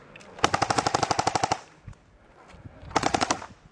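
Airsoft electric gun (AEG) firing two full-auto bursts, each a rapid, even rattle of shots. The first, about half a second in, lasts about a second; the second, about three seconds in, is shorter.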